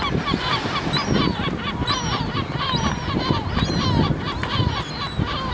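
Gulls calling: many short, high, falling calls, several a second, overlapping from more than one bird.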